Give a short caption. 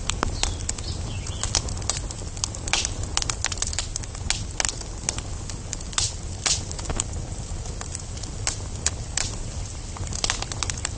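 Wood campfire crackling: irregular sharp pops and snaps, sometimes several close together, over a low steady rumble.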